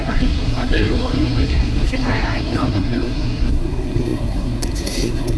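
Steady low rumble of a moving passenger train heard from inside a sleeper carriage, with voices over it and a laugh about three and a half seconds in.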